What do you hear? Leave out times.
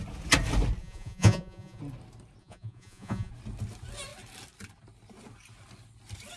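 Knocks, clunks and rattles as someone climbs into a backhoe loader's cab and handles things inside, over a low steady rumble in parts.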